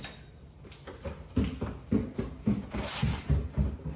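A few light clicks as a metal baby gate is opened, then footsteps climbing a staircase: a run of heavy thumps about three a second.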